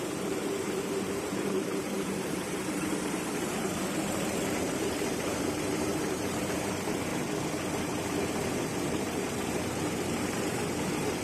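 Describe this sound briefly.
Toilet roll paper rewinding machine running: a loud, steady mechanical drone with a low hum.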